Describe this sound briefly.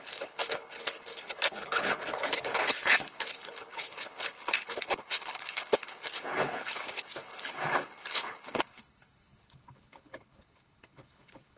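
Small metal handling noises as parts of a sheet-metal shashlik maker are worked on with a screwdriver: scattered clicks, clinks and scrapes.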